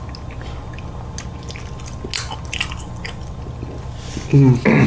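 Close-miked mouth sounds of eating soft vanilla ice cream off metal spoons: quiet smacking and small clicks. A short, loud vocal sound comes near the end.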